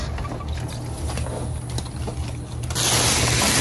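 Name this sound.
plastic bag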